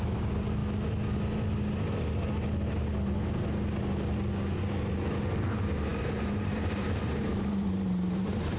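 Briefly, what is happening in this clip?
Mega mud truck's engine at high revs, held steady.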